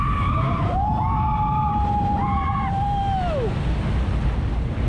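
Riders on a log-flume boat whooping in long held cries, the loudest one sliding down in pitch at its end, over a steady rush of wind and water.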